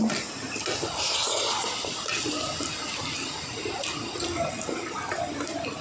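Hands mixing rice with fish curry on steel plates: soft wet squishing with a few small clicks against the metal.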